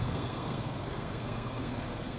Eglise, Niévroz, France - Playing the harmonium in the church
Tech Note : Sony PCM-M10 internal microphones.